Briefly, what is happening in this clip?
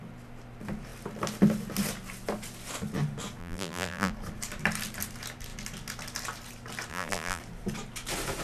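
Foil basketball-card pack wrappers crinkling and rustling as packs are handled and torn open by hand.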